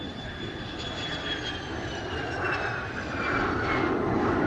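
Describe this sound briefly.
Mitsubishi F-2's F110 turbofan jet engine whining at landing-approach power as the fighter comes in with gear down.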